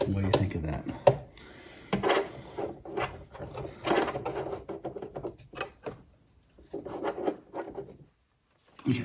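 Singer sewing machine stitching through layers of fleece in short runs, stopping and starting several times with pauses between.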